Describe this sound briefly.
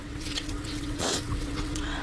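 Fingers mixing rice and greens on a wooden tray: soft rustles and light clicks.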